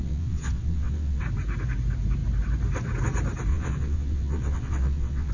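Fine-tip Micron pen scratching faintly across a paper Zentangle tile in many short strokes, over a low steady hum.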